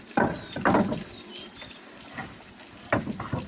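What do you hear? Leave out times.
Wooden boards knocking and clattering as they are handled, set down and stacked on a wooden plank floor, in irregular clusters of sharp knocks with short gaps between.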